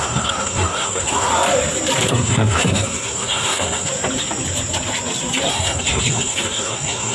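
Two-month-old piglets at feeding time, a run of short clicky mouth noises and brief animal calls, with one louder, deeper sound about two and a half seconds in.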